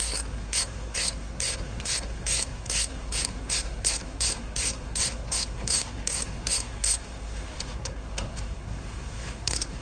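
Ratchet socket wrench clicking in steady back-and-forth strokes, about two and a half a second, as it runs a brake caliper slider pin bolt in. The strokes stop about six and a half seconds in, and two or three more come near the end.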